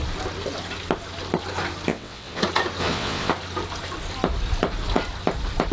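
Kitchen knife chopping octopus on a plastic cutting board: about a dozen sharp knocks at uneven intervals, coming closer together in the second half, over a low steady hum.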